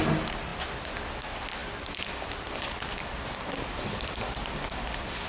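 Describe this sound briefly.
Plastic wrapper of a packaged donut crinkling in short, irregular crackles as it is opened and handled.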